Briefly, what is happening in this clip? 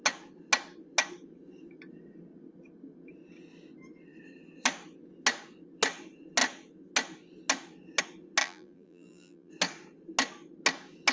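Hand hammer striking a quarter-inch fuller held against red-hot steel, setting the line at the bridge of a forged bear head's snout.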